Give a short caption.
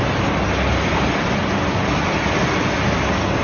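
Steady machinery noise of a running continuous conveyor-belt fryer line: an even rushing drone with no distinct knocks or rhythm.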